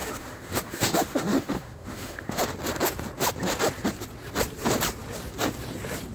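Footsteps on a hiking trail, each step a short scuff or scrape, at an uneven pace of about two a second.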